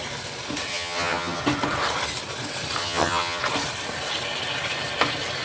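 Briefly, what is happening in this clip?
Mutton pieces and ginger-garlic paste sizzling in hot mustard oil in a pressure cooker, a steady hiss, while a wooden spatula stirs them with scattered scrapes and knocks against the pot. This is the bhuna frying stage of a mutton curry.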